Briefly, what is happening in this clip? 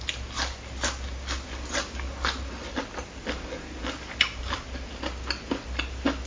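Close-miked chewing and crunching as a person eats Thai papaya salad with pickled crab, biting into the crab shell piece by piece.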